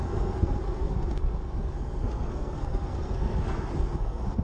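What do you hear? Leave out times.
Steady driving noise of a vehicle cruising on a paved highway.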